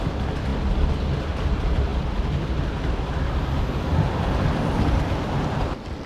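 Model railway train running on the layout: a steady rumble of wheels on rail carried through the baseboard, with the whirring motor of a green steam-outline locomotive model growing louder as it passes close by about four seconds in. Near the end the level drops suddenly to a quieter rolling sound.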